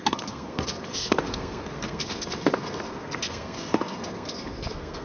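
Tennis ball struck back and forth by rackets in a baseline rally, with four sharp hits about one and a quarter seconds apart. Fainter footsteps and scuffs come from the hard court between them.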